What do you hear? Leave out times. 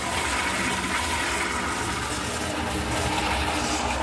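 A commercial restroom toilet flushing.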